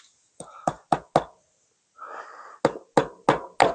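Hammer driving 1½-inch fence staples into a wooden corner post to fasten woven-wire field fence. There are three sharp blows about a second in, then four more in quicker succession near the end.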